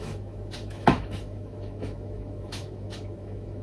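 Marble soda bottle being opened with its plastic push-in opener: a few light clicks and taps of plastic on the bottle neck, and about a second in one loud sharp pop as the glass marble stopper is forced down into the bottle.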